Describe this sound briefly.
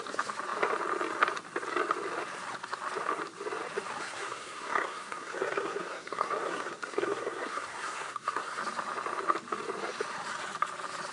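Battery-powered Cat's Meow cat toy running, its small motor whirring steadily as the wand moves under the fabric cover, with irregular scratching and rustling against the fabric.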